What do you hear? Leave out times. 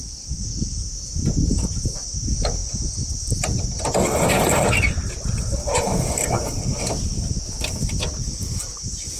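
Outdoor ambience on a small boat.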